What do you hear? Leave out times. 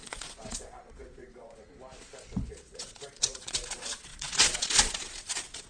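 Trading-card pack wrappers crinkling and tearing as football card packs are ripped open by hand.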